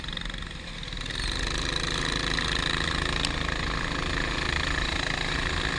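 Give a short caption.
A racing kart's engine heard from on board, under load: its pitch climbs slowly as the kart accelerates.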